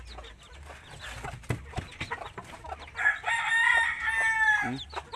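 Native chicken chicks peeping in quick, high chirps, and about three seconds in a rooster crows once, a long call of almost two seconds that drops in pitch at the end.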